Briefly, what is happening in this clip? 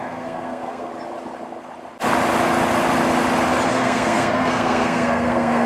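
A Sea-Doo GTX 155 jet ski's four-stroke engine idling quietly.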